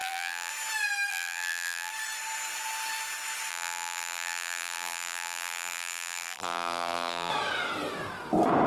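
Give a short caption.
Makita cordless router running with a high whine, its pitch dipping again and again under load as it plunges through a hinge jig and cuts the hinge housings into the door edge.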